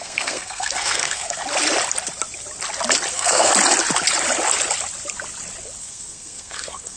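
Water sloshing and splashing as a person wades waist-deep through a pond, in uneven surges that are loudest about three and a half seconds in, then quieter near the end.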